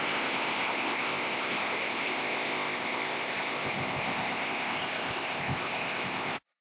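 Steady rush of a flooded river's fast-flowing water, which cuts off suddenly near the end.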